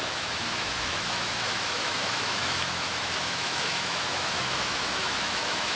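Water jets from inlet pipes on the edge of a shallow fish spa pool, splashing steadily into the pool. This is the pool's continuous fresh-water feed.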